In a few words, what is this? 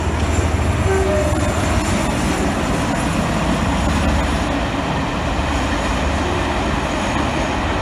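train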